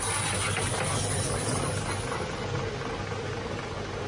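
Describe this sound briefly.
Wet glass-lens grinding and polishing machines running with a steady motor hum and the wash of water on the spinning wheels.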